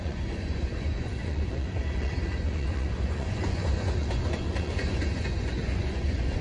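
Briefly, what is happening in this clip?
Freight train of loaded covered grain hopper cars rolling past, a loud, steady rumble of wheels on rail.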